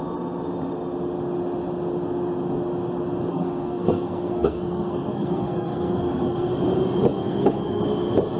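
E257 series electric train pulling away from the platform and accelerating, its traction equipment giving a steady hum with a held tone. From about halfway through, the wheels clack over rail joints, the clacks coming closer together as it speeds up, and faint rising tones begin near the end.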